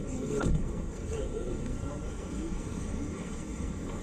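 A car door being shut: a single solid thud about half a second in, over a background of crowd chatter.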